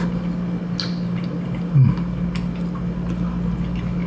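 A person chewing a forkful of cooked fish, with small clicks and a sharp click about a second in, and a short low "mm" about two seconds in. A steady low hum runs underneath.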